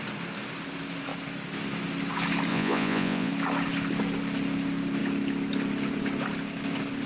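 A small boat's engine running steadily with a low, even hum, and a few faint knocks about two to three seconds in.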